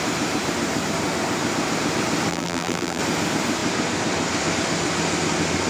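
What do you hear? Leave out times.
Sawmill saw running steadily through a large trembesi (rain tree) log, a continuous loud rasp over a steady machine hum.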